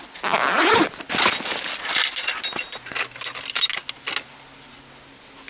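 Backpack zipper and rustling nylon fabric as a rifle is drawn out, followed by a quick run of sharp metal clicks and snaps as the folding stock of a CZ 452 .22 LR rifle is swung open and locked. The clicking stops about four seconds in.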